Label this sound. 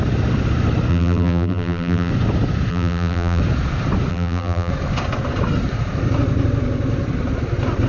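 motorcycle engine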